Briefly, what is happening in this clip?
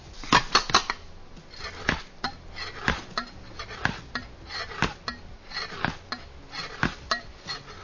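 A metal cleaver clinking and knocking against a steel worktable and a metal baking tray as dough is sliced and the slices are set onto tarts.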